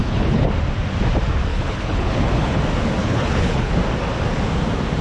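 Choppy sea surging and washing against the rocks, with wind buffeting the microphone: a steady rushing noise with a heavy low rumble.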